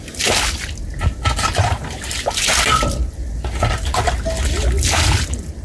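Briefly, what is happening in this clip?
A long-handled shovel scraping and pushing muddy standing water across a flooded stone floor.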